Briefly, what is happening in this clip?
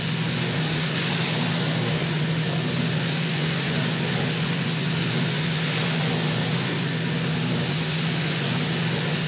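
Coffee roaster running.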